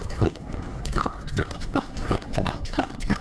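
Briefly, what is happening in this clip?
Hard ice being bitten and chewed up close: thin pink ice discs and green crushed ice cracking and crunching in a fast, dense run of sharp snaps.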